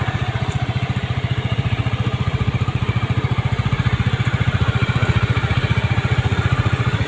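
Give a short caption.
Yamaha Fino scooter's single-cylinder four-stroke engine idling steadily.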